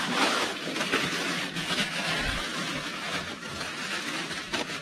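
Thin plastic bag crinkling and rustling as hands dig into it for a handful of groundbait.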